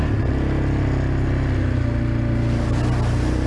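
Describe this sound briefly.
Yamaha Grizzly ATV engine running under way on a dirt trail.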